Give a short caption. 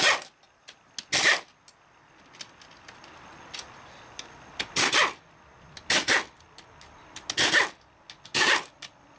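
Pneumatic wrench running in short bursts, about eight in all, with quiet gaps between, as it spins out the hex bolts holding an automatic transmission's valve body.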